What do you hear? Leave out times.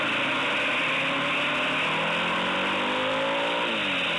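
Motorcycle engine heard from the riding position, pulling through the bends.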